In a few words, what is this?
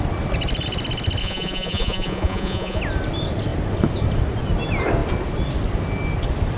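woodpecker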